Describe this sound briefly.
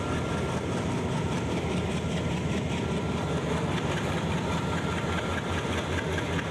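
Diesel engine (ALCO 251) of a RITES WDG-3A diesel-electric locomotive running as it hauls empty BOXNHL wagons at shunting speed.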